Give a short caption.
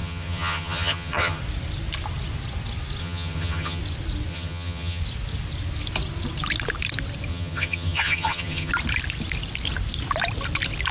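Water splashing, sloshing and dripping as hands wash raw chicken drumsticks in a steel basin of water.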